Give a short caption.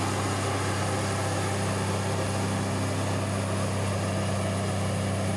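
John Deere 8800i self-propelled forage harvester running steadily under load while chopping rye.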